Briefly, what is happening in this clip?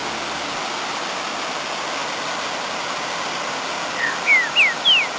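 Steady rush of a waterfall cascading over rocks into a pool.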